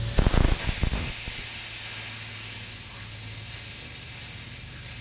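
YesWelder Firstess MP200 plasma cutter firing its arc with a sudden crackle, then a steady high hiss of the arc and compressed air as the torch is dragged through 3/16-inch steel diamond plate.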